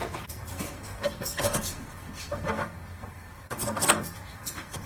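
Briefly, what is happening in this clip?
Pliers clicking and scraping on the copper tube fittings under a gas water heater's control valve as they are tightened: a few short separate knocks over a low steady hum.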